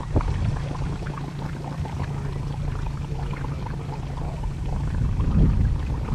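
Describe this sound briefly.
Small boat's outboard motor idling steadily close by.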